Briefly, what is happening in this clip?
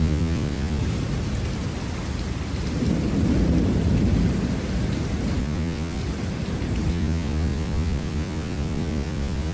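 Thunder rumbling in several low, rolling swells over steady rain.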